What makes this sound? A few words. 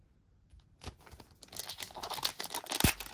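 foil wrapper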